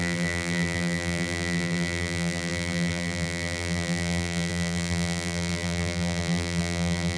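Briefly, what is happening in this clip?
Airbus A320-200's jet engines running as the airliner taxis: a steady jet rumble with a high, even whine, slowly growing fainter.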